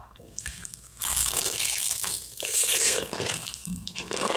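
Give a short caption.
Crispy crust of black pepper fried chicken crunching as it is bitten and chewed close to the microphone, a rapid crackle of many small cracks.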